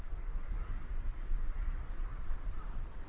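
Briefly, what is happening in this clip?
Birds calling on a riverbank: short, scattered chirps over a steady low rumble on the microphone.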